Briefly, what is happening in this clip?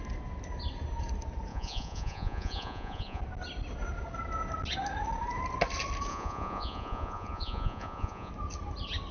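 Distant emergency-vehicle siren wailing.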